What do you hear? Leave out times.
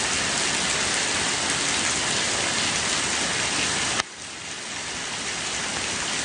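Heavy rain pouring down and splashing on flooded paving, a steady dense hiss of drops.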